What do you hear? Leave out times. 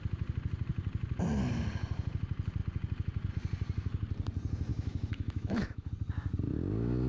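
Honda CBR125's single-cylinder four-stroke engine running at low revs, heard from the rider's seat.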